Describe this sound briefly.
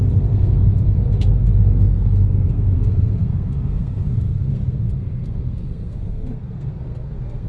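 Car driving along a road, heard from inside.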